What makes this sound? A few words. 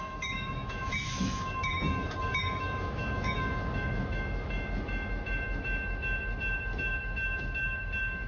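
locomotive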